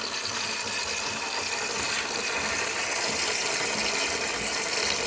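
DeLonghi Dinamica ECAM350.55 automatic coffee machine frothing milk from its milk carafe and dispensing it into a glass for a latte macchiato: a steady mechanical hum with hiss, growing a little louder about two seconds in.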